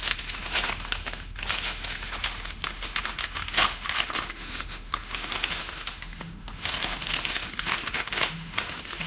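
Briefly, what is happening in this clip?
Plastic parts bag crinkling and rustling in the hands as it is opened to get at a new replacement lawn mower air filter.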